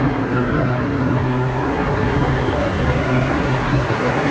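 Steady low hum and rumble of vehicle noise in an urban lot, with no speech or sudden sounds.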